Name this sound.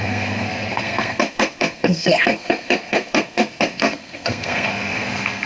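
flour container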